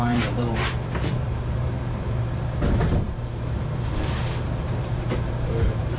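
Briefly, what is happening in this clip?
A bathtub being lowered and shifted into its alcove onto a mortar bed, knocking and thumping against the framing and floor several times over a steady low hum.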